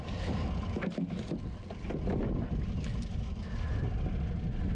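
Wind buffeting a wet action camera's microphone with a steady low rumble, while a crab pot is handled aboard a small boat: a few sharp knocks and rattles about a second in and again near the middle.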